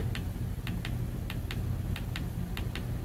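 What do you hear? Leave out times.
Push-buttons on a Quansheng UV-K5 handheld radio clicking as the menu is stepped through item by item.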